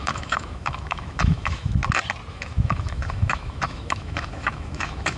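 Hooves of a young colt walking on asphalt, a steady clip-clop of about three or four hoofbeats a second. A few dull low thumps sound in the middle.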